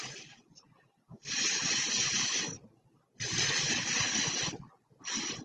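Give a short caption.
Puffs of breath blown hard through a drinking straw onto wet acrylic paint on a canvas. There are about eight breathy puffs with short silent gaps between them.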